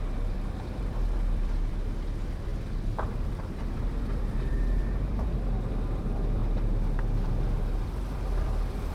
Ave, Ridgewood, NY, USA - After the snow storm
Street sounds after a snow storm.
Man shoveling the snow from the sidewalks.
Zoom h6